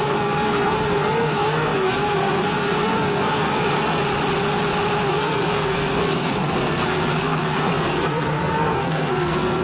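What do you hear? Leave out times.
Unlimited hydroplane's Lycoming T55 turbine engine running under way, heard onboard with dense wind and water rush: a loud, steady tone that wavers slightly in pitch.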